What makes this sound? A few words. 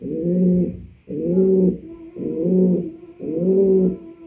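pigeon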